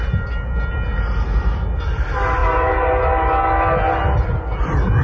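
Locomotive air horn sounding one blast of about two seconds, a chord of several notes, about two and a half seconds in, over the low rumble of a train on the rails.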